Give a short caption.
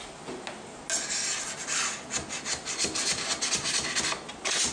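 A knife blade scraping around the inside of a stainless steel adjustable cake ring, rubbing against the metal in a run of scraping strokes with short pauses, to loosen the set apple filling from the ring.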